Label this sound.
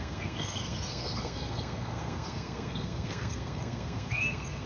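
bird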